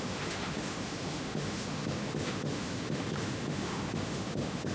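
Dry-erase marker writing on a whiteboard: a faint run of short strokes, about three a second, starting about one and a half seconds in.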